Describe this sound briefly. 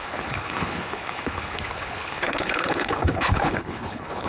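Light rain pattering faintly and steadily on the river and boat.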